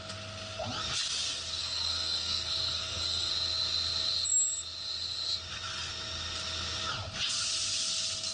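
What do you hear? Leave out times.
Haas CNC lathe cutting aluminium under flood coolant: a steady spray hiss and machine hum.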